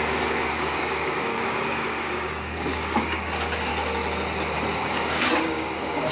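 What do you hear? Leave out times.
Hitachi EX200 tracked excavator's diesel engine running steadily as it digs in soil and brick rubble, with a few sharp knocks of the bucket and rubble.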